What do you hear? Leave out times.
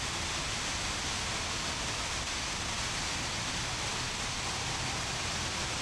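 Steady, even rushing noise of an outdoor night city ambience, with no distinct events.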